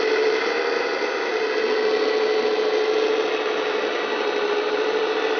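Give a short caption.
Electric-driven hydraulic pump of a 1:14.5 Wedico CAT 345 D radio-controlled excavator whining steadily, its tone shifting slightly in level a few times as the boom and bucket dig and dump.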